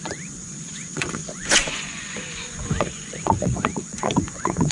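Irregular clicks and knocks from a plastic fishing kayak and its gear being handled on calm water, a few of them louder. Over them run a steady high buzz and short rising chirps repeated a few times a second.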